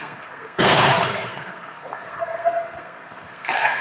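A single sharp impact from the hockey play on the ice about a second in, echoing through the rink for about a second before dying away.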